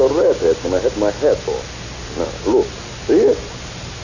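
Speech only: a voice talking, as dialogue in an old radio drama recording, with a faint steady hum underneath.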